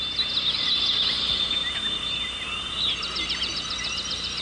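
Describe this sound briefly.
Several birds singing together, a dense mix of chirps, trills and quick rising and falling whistles, over a steady high thin tone.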